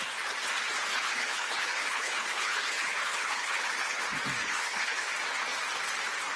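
Audience applauding steadily in a lecture hall.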